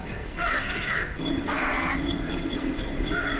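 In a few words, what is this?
crow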